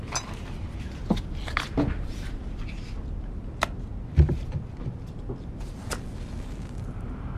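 Small clicks and light knocks of objects being handled and set down on a table, with one duller thump about halfway through, over quiet room tone.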